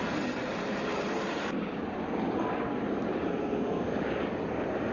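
Eurocopter EC130 helicopter running at lift-off: a steady, loud rush of turbine and rotor noise. The highest hiss falls away about one and a half seconds in.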